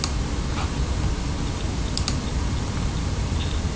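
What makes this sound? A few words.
clicks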